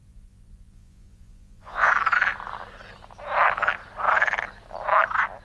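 Frog croaking: a series of about five rasping croaks starting about one and a half seconds in, after near silence.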